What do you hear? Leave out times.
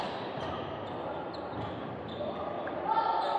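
Badminton rally in a reverberant indoor hall: racquets crack sharply against the shuttlecock, with other short knocks and a background murmur of voices.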